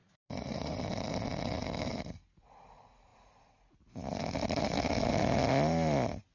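Siberian husky snoring loudly in its sleep: two long snores, with a softer breath between them. The second snore ends in a brief rising-and-falling tone.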